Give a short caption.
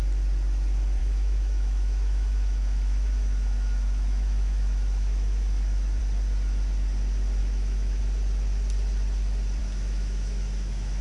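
Hyundai Tiburon engine idling just after a cold start, heard at the exhaust as a deep steady rumble.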